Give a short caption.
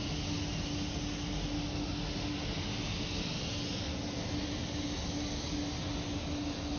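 Gravity-feed paint spray gun hissing as it atomises paint with compressed air, the hiss swelling and easing with each pass.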